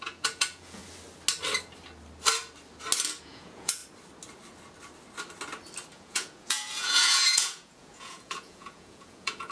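A screwdriver and a metal ECU case and lid clinking and clattering on a steel workbench: a run of sharp metallic clicks and clanks, with a longer scraping rattle about six and a half seconds in.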